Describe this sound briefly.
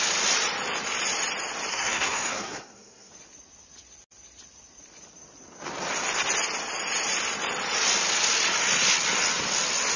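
Ashoka ground spinner fireworks (chakri) spinning and hissing loudly as they throw sparks.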